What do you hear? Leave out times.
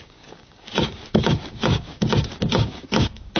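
Wood being worked by hand with repeated scraping strokes. A few single strokes come first.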